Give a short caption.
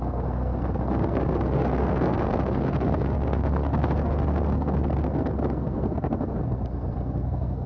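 Cessna L-19 Bird Dog tow plane's six-cylinder piston engine running loud, heard from inside its cockpit.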